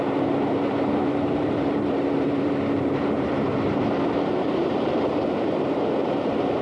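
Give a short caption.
A steady motor drone inside a moving vehicle.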